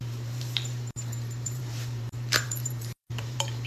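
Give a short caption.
Breast milk poured from a wearable breast pump's collection cup into a glass baby bottle: scattered drips and small clinks of glass over a steady low hum.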